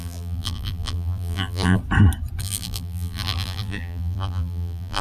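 Small scattered clicks and taps of a precision screwdriver and its bits being handled and set to a screw, with two dull knocks close together about one and a half seconds in.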